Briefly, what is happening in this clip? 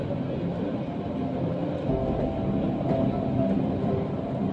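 Passenger train running at speed, heard from inside the carriage: a steady rumble and rattle of the wheels on the track.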